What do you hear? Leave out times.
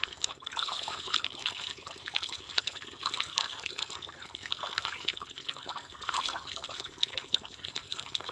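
Fish feeding at the water's surface: a continuous busy splashing and slurping, made of many small irregular splashes and plops.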